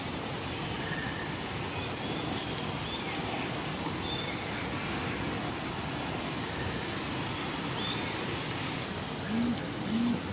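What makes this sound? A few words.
bird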